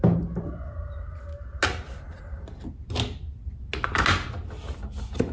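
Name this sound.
pouring liquid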